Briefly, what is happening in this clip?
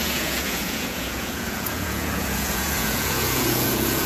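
Motor vehicle passing on a rain-soaked road: engine running and tyres hissing on the wet surface over steady rain.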